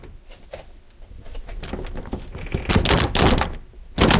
Door Handle jiggle
door handle violently jiggled as if locked
locked, stuck, close, shut, door, metal, jiggle, doors, handle